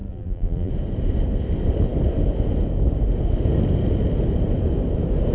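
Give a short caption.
Airflow rushing over the camera microphone in paraglider flight: loud, continuous low wind noise that swells and eases, dropping back briefly a couple of times.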